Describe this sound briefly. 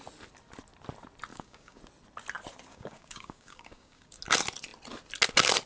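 Close-miked eating with the hand.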